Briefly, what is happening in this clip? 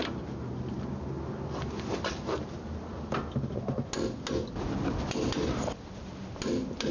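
A click-type torque wrench and socket tightening wheel-spacer nuts on a Land Rover Defender hub: a run of irregular sharp metal clicks and knocks over a steady background noise.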